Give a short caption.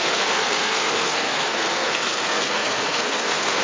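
Heavy rain pouring steadily during a thunderstorm.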